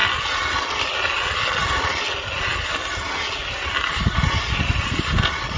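Hand ice auger being turned into lake ice, its steel blades scraping and grinding steadily as they cut; the ice is hard going. Low rumbling comes in from about four seconds in.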